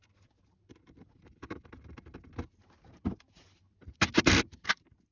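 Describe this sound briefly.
Small clicks, rustles and scrapes of wiring and a hand tool being handled at an air conditioner's electrical control panel.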